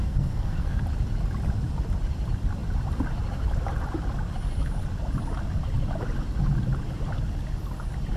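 Outdoor river ambience at night: a steady low rumble with faint scattered ticks and splashes of water.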